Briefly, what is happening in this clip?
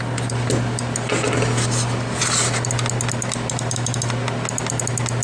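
Logitech G500s gaming mouse being handled and clicked: scattered small plastic clicks and quick runs of ticks, like button presses and scroll-wheel notches. A steady low hum sits underneath.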